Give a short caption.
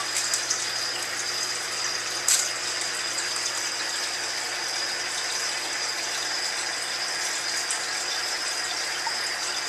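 Aquarium water pump running, with a steady rush of moving water over a low hum and a thin steady high whine.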